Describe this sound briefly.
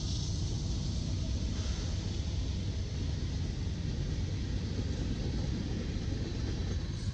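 Freight diesel locomotives passing close by, with a steady engine rumble and wheel noise. Their air horns sound several blasts.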